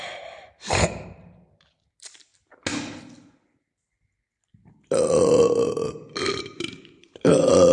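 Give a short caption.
A person's voice.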